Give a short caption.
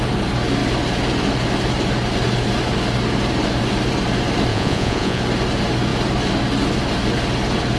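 Half-horsepower electric motor running steadily inside a closed box, spinning an aluminium disc of magnets under copper bars to make heat, with a constant low hum over the rush of air from an inline duct fan. The sound does not change.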